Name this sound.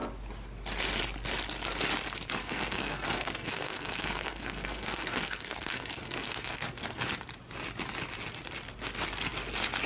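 plastic bag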